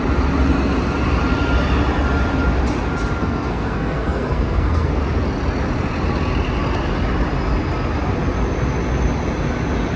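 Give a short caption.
Steady road traffic noise: an even, low-pitched background of passing vehicles with no distinct events.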